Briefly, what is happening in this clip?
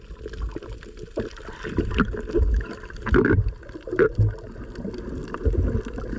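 Seawater sloshing and gurgling, heard muffled from under the surface as a swimmer moves through it, with scattered knocks and clicks.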